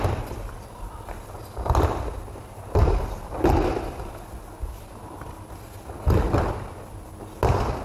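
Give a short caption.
Bodies landing on tatami mats as partners are thrown and take breakfalls in aikido practice: a series of sudden thuds, about six, irregularly spaced, each echoing in a large hall.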